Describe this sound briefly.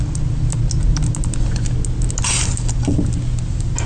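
Thick blue cornstarch paste poured onto a moulded block of gym chalk.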